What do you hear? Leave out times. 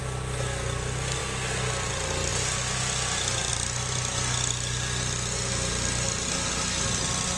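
Small engines of amphibious six- and eight-wheel all-terrain vehicles running steadily as they drive through muddy water.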